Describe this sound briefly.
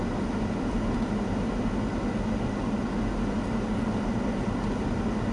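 Steady in-cabin running noise of a Daihatsu Rocky 4WD on a snow-covered road: a low, even rumble of tyres and engine with no change in pace.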